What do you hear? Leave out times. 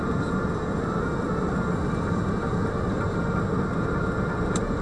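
Steady low rumble of a car's engine and road noise heard from inside the cabin through a dashcam.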